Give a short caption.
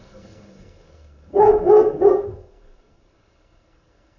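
A dog barking.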